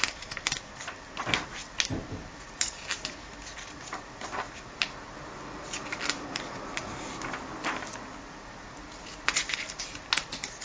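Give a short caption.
Pages of a comic book being turned by hand: paper rustling and flapping, with sharp ticks and taps between the page turns.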